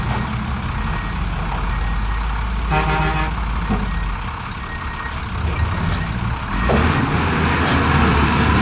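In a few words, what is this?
construction machinery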